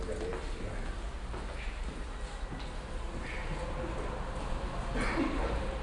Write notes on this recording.
steps and voices in a narrow old house passage, international city scapes and social ambiences